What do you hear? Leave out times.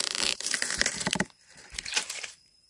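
Machete blade chopping and cutting into the base of a bamboo shoot, scraping through dry bamboo leaf litter and soil. It comes as a series of crunching, tearing strokes in clusters.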